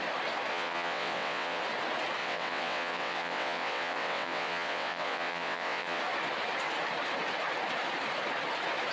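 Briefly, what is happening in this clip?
Steady rain falling on leaves, an even hiss.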